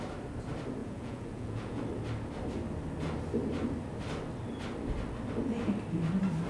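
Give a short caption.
Soundtrack of a projected film heard through room speakers.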